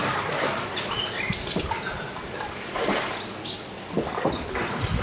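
Small birds chirping in short, scattered calls, with a few soft splashes of a wooden paddle dipping into the water in the second half.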